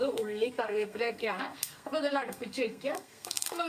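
A woman talking, and near the end mustard seeds start popping in hot oil in a frying pan, a run of quick sharp clicks.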